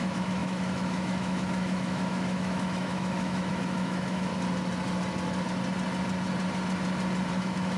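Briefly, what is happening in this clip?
Kubota DC-108X rice combine harvester running steadily as it cuts. Its diesel engine holds one constant pitch throughout, a steady hum with no rise or fall.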